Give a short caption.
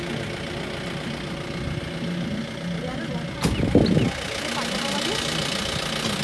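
Safari jeep's engine running at idle.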